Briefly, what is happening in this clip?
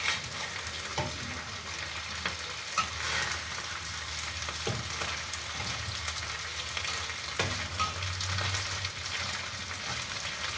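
Omena (small dried lake fish) and onions sizzling in oil in a frying pan on a gas stove, with a metal spatula scraping and tapping the pan as they are turned.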